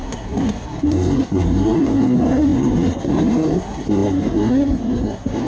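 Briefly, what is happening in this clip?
Beta RR enduro motorcycle engine heard on board, revving up and down constantly under hard throttle on a rough dirt trail, with occasional knocks from the bike over the ground.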